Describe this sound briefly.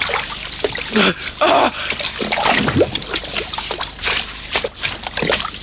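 Rustling and splashing of someone crawling through marsh reeds and shallow water.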